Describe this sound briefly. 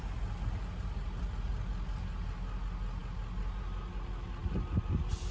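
Truck engine and road noise heard inside the cab while driving, a steady low rumble.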